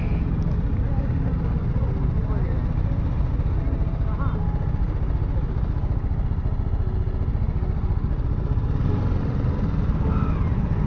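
Sport motorcycle engine idling steadily close to the microphone, with faint voices of a crowd of bystanders in the background.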